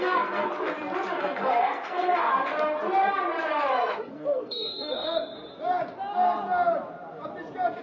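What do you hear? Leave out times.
Several people's voices calling and shouting at a football match, mostly unclear.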